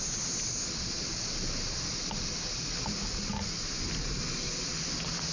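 Steady high-pitched drone of insects in the vegetation, rising a step in pitch about half a second in, over a low rumbling outdoor background, with a few faint short clicks.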